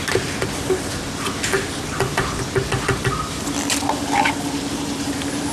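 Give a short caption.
Irregular sharp clicks and taps of plastic as grey PVC pipe fittings are handled and knocked into place by hand.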